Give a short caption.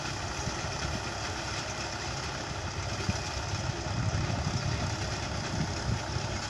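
Mahindra tractor with a mounted reaper running steadily while cutting the standing crop.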